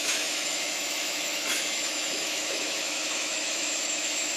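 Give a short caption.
Hydraulic CNC tube-bending machine running: a steady whine from its hydraulic power unit with a constant hum and a high tone.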